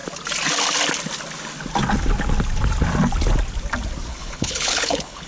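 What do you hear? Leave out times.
Water splashing down a metal sluice box into a plastic bucket as the sluice is rinsed out in a cleanup, washing the concentrates off the riffles and matting.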